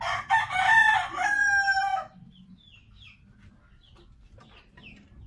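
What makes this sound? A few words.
chicken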